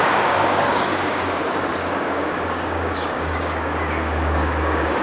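Street vehicle noise: a steady rumble with a low hum that grows stronger a little past the middle.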